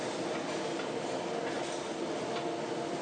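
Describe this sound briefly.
Food cooking in a pan: a steady sizzle, with a metal utensil clicking and scraping against the pan.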